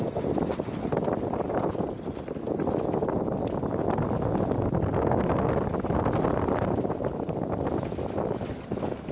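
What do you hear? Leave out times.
Hooves of a grey Arabian colt under a rider, a steady run of clip-clopping hoofbeats on hard sandy ground.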